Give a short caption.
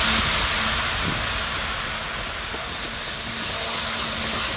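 Antonov An-225 Mriya's six turbofan engines at take-off thrust as the jet lifts off and climbs: a steady jet roar with a low hum sliding slowly down in pitch.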